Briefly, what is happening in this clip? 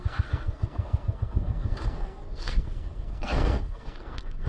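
Motorcycle engine running at low speed, a steady low chug.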